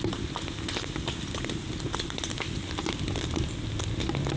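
Diced lamb fat frying in a cast-iron kazan as it renders down to oil, sizzling with irregular sharp pops and crackles.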